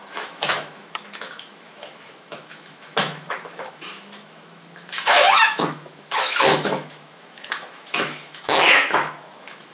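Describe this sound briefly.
Noise Putty squished by fingers in its plastic pot, giving a string of short fart-like squelches with the air forced out.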